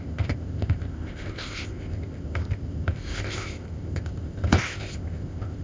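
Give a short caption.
Magic: The Gathering cards being flipped through by hand, each card sliding off the deck onto a pile: faint, irregular card-on-card swishes with a few soft clicks, over a faint steady low hum.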